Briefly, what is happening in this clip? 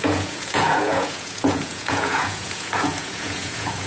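Thick red chilli and gongura chutney frying and sizzling in oil in a pan. A spatula scrapes and knocks against the pan at irregular intervals as it is stirred, in the last frying stage where the oil is worked into the chutney.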